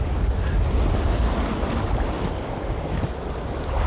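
Sea waves surging and washing over shoreline rocks, with wind buffeting the microphone.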